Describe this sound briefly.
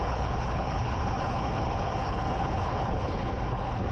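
Ford F-150 driving on the road, heard from beneath the truck beside its front solid axle: loud, steady road and tyre rush with a constant whine over it.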